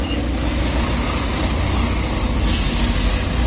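Bus and car traffic passing close by with a low engine rumble, and a steady high-pitched brake squeal from a slowing vehicle that stops about two seconds in. A short hiss follows about two and a half seconds in.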